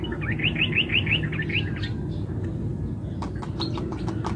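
A small bird singing a quick run of rising chirps, about six a second, for just under two seconds. About three and a half seconds in comes a cluster of light clicks from plastic cups as baking soda is tipped from a small cup into a larger one.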